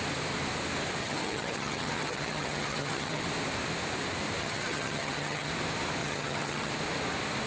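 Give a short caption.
Kozjak waterfall and its cascades: a steady rush of falling water, loud, whose level steps up or down suddenly a few times.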